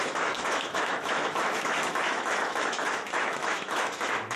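Small audience applauding: many people clapping at once in a dense, even patter after a speech.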